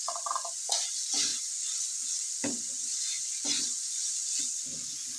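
Chicken and chopped vegetables sizzling in a nonstick frying pan, stirred with a silicone spatula. The hiss of frying is steady, and the spatula scrapes across the pan about once a second.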